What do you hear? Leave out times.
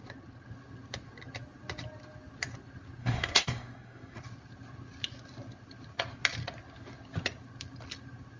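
Scattered small plastic clicks, scrapes and knocks of a screwdriver prying at a computer mouse's plastic shell.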